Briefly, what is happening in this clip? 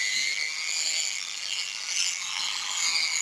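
Small power sander running a sanding disc against a wet plastic headlight lens.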